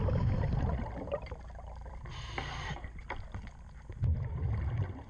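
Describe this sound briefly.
Diver breathing through an underwater regulator, close to the microphone: a short hissing inhalation.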